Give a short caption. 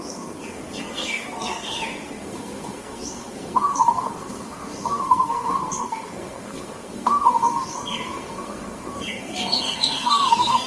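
Wild birds calling in the surrounding trees.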